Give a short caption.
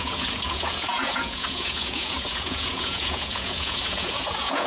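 Tap water running onto stainless steel plates and bowls as they are hand-rinsed in a steel sink, with frequent metallic clinks of the steel dishes knocking together.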